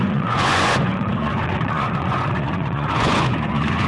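Monster truck engine running hard and revving, loud throughout, its pitch stepping up a little about three seconds in.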